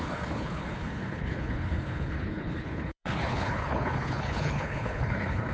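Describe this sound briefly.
Boeing 737-700 jet airliner on final approach, passing low overhead.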